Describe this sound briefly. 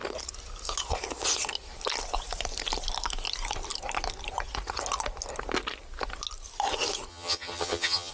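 Close-miked eating of pink sweets.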